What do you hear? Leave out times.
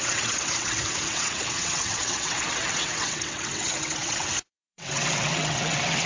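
Small waves lapping along the river shore, a steady watery hiss.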